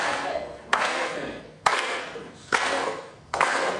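A group clapping hands together in time, flamenco palmas, about one clap a second, five claps in all, each ringing out in the room. Voices sound faintly under the claps.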